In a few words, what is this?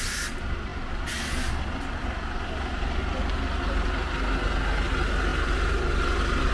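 bus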